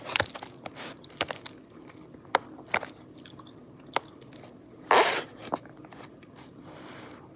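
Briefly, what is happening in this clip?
Close-miked chewing and mouth sounds of someone eating pasta with chicken in cream sauce, with scattered clicks and taps of a plastic fork against a plastic takeout container.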